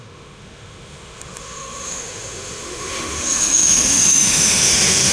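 Wings Air ATR 72 twin-turboprop passing low overhead on its landing approach. The engine sound grows louder, is loudest about four seconds in, and has a high whine that falls slightly in pitch as the aircraft goes by.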